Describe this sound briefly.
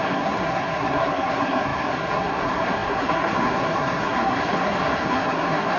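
Drill press motor running with the bit cutting into a steel tube, a steady machine hum with a strong tone.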